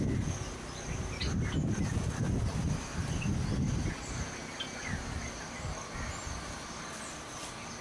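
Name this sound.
insect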